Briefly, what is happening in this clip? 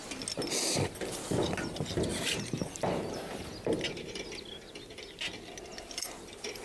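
Scattered metallic clicks and scrapes from hand work on solar-panel mounting rails and clamps.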